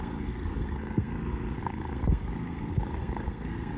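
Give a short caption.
Orange tabby kitten purring steadily close to the microphone, with a few soft knocks along the way.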